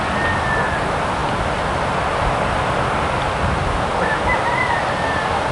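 Steady outdoor background noise with a low rumble, and a few faint, thin high-pitched sounds: one drawn-out sound about half a second to half a second in, and a couple more around four seconds in.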